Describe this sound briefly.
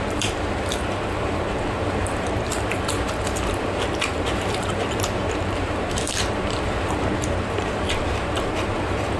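Chewing and wet mouth clicks of someone eating rice and mutton curry by hand, with fingers squishing the rice into the curry.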